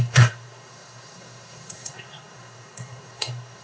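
Computer keyboard keys pressed: two sharp strokes in quick succession at the start, then a few faint clicks spread over the next few seconds.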